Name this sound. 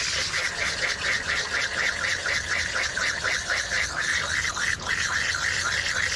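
water spray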